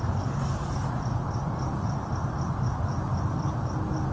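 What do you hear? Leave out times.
Cricket chirping steadily outdoors at night, a high, evenly repeated chirp, over a steady low rumble.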